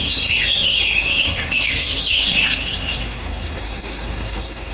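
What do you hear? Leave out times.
Several small songbirds singing and chirping, their phrases overlapping.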